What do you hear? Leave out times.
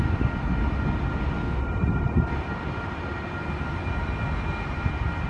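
Tasrail TR class diesel locomotive TR10 and its train of cement hopper wagons passing with a steady low rumble.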